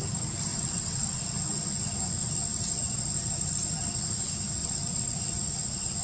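Steady high-pitched drone of insects in the trees, held on one thin tone with a few faint ticks, over a low steady rumble.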